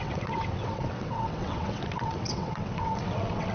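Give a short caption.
A horse's hooves trotting in a sand arena, with a few sharp knocks, over birds chirping.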